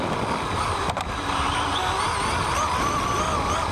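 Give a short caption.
Onboard sound of an RC off-road buggy lapping a dirt track: its motor and drivetrain whine rises and falls in pitch with the throttle over a steady rumble of tyres, chassis and wind.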